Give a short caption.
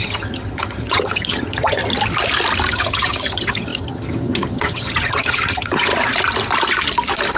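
Raw meat being washed by hand in a plastic bucket of water: irregular sloshing, squeezing and water trickling and dripping back into the bucket as the pieces are lifted out, with a few sharp splashes.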